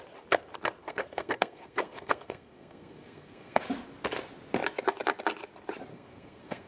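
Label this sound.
handling noise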